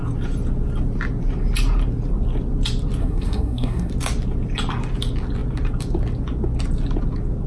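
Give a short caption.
Snow crab leg shells being cracked and snapped apart by hand, with close-miked chewing.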